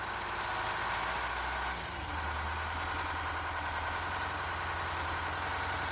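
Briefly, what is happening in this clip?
Terex wheel loader's diesel engine running steadily, heard from inside the cab.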